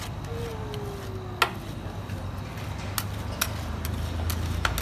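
Steel spatulas chopping and scraping ice cream mix on the frozen metal plate of a Thai rolled ice cream pan. The blades give sharp clacks against the metal: a loud one about one and a half seconds in, then several more in quick succession near the end, over a low steady hum.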